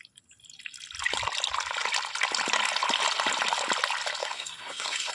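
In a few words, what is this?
water flow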